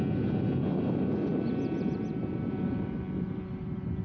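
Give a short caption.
The electric motor and propeller of a quarter-scale RC Piper J-3 Cub tow plane run at full power through an aerotow takeoff and climb.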